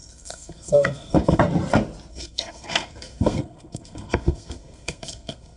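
Handling noise from a cardboard savings box being picked up and moved about: an irregular string of knocks, taps and rubbing, loudest about one and a half seconds in.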